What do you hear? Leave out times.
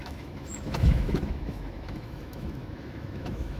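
Suzuki Jimny heard from inside the cabin as it crawls down a steep, rocky track: a steady low engine rumble with the tyres grinding over loose rock.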